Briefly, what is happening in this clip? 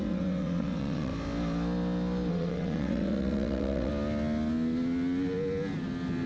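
Onboard sound of a Yamaha YZF-R1 superbike's inline-four engine at race pace: it revs up hard through the gears, the pitch dropping in quick steps at each upshift.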